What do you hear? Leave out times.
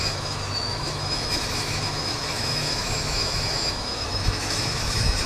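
Electric angle grinder running with a high, steady whine over rough grinding noise as it grinds metal.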